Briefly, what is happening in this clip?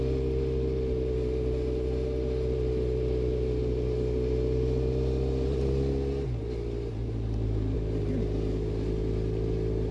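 Benelli Leoncino 500 Trail's 500 cc parallel-twin engine running under way through an aftermarket MIVV Double Gun exhaust.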